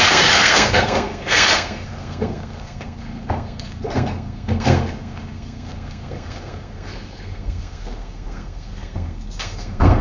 Berlin Bürknerstr., backyard window - scaffolders working in front of my window
radio aporee backyard window, 3.7.2008, 9:00, scaffolders working in front of my window (open).